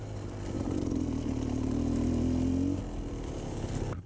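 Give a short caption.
Dirt bike engine running hard on the trail, its pitch rising and falling again and again as the throttle is opened and closed.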